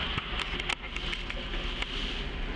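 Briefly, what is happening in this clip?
Steady, loud rumbling noise with an even hiss over it.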